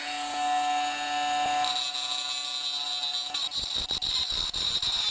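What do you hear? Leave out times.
Bosch Professional 12-volt cordless angle grinder running free with a steady whine.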